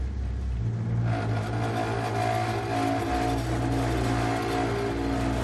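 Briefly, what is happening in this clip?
Rim-straightening machine running as it works a bent 14-inch steel wheel rim under its pressing roller.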